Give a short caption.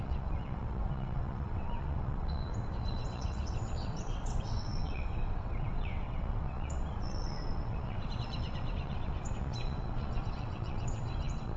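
Several songbirds chirping and singing in short calls over a steady low outdoor rumble.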